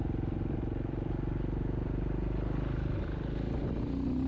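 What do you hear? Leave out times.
Engine and road noise of a vehicle being driven along at road speed.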